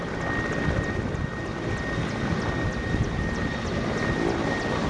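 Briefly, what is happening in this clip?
Mil Mi-8-family transport helicopter running on the ground at full rotor speed: a steady engine and rotor noise with a constant high turbine whine.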